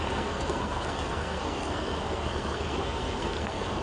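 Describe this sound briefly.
Steady outdoor ambience by the water: an even hiss with no clear single source.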